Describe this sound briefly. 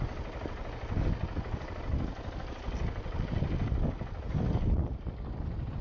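KTM 690 Enduro R's single-cylinder engine running on a rough, steep descent, with irregular knocks and jolts from the bike over rocky ground.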